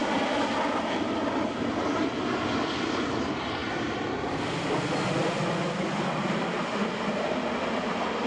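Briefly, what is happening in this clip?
AV-8B Harrier jet noise from its Pegasus turbofan.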